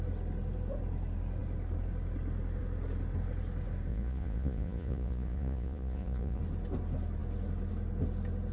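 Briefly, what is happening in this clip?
Tractor engine running steadily, pulling a loaded trailer along a muddy track, with a constant low, even hum.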